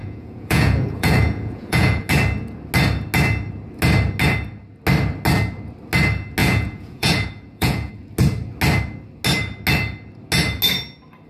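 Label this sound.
anvil hammering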